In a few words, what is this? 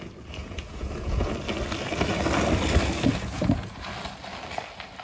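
mountain bike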